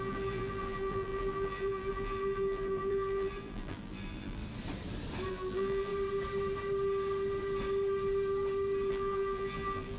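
Locomotive whistle of the Northern Central Railway's No. 17 blowing three blasts at one steady pitch, two long and then a shorter one near the end, over the low rumble of the moving train.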